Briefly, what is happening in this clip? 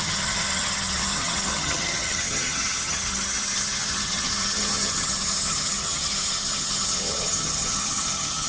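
Electric straight-knife cloth cutting machine running steadily, its upright reciprocating blade cutting through a stack of fabric layers.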